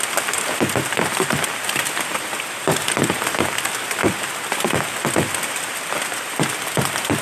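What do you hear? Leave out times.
Rain falling.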